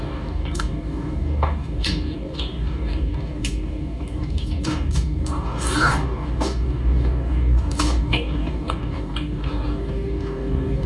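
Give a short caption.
Close-miked eating of boiled crawfish: chewing and mouth smacks, with scattered small clicks and crunches, over a low steady hum.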